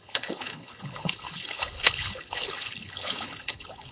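A hooked redfish splashing and thrashing at the water's surface beside the boat as it is grabbed and lifted out by hand. The splashes are irregular and sharp, starting about a second in.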